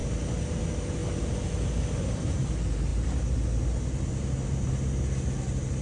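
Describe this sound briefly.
A sailboat's engine running steadily.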